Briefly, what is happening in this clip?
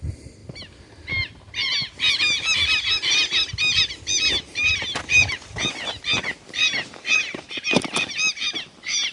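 A bird giving a rapid series of harsh, repeated calls in two long bouts.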